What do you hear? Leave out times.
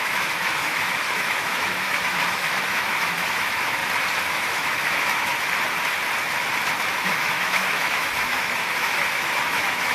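Heavy rain falling steadily: a dense, even hiss of drops that does not let up.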